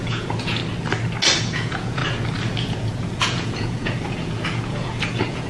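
Eating sounds at close range: scattered soft clicks and mouth smacks, with one sharper click about a second in, over a low steady hum.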